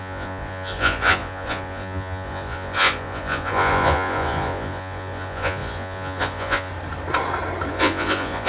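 Small plastic and metal clicks and taps of a SODIMM memory module being worked into its slot on the NAS main board. One sharper click comes about three seconds in, and a quick run of clicks comes near the end.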